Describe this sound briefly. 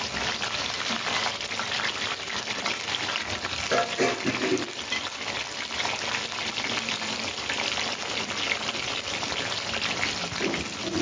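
Chicken pieces deep-frying in hot coconut oil in a steel wok.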